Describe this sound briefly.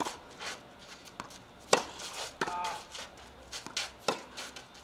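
Tennis rally on a clay court.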